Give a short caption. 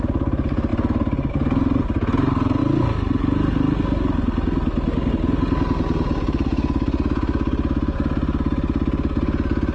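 Yamaha WR450F's single-cylinder four-stroke engine running at a low, fairly steady speed.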